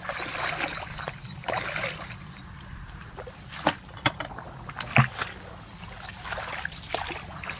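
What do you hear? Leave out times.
Splashing and sloshing in shallow muddy water as a person wades and works in it with hands and a hoe, with scattered sharp slaps and knocks.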